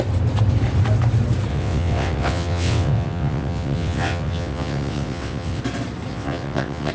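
Hands patting and pressing pizza dough into flour on a steel counter, with scattered soft knocks and clicks. Under it runs a steady low hum that fades about halfway through.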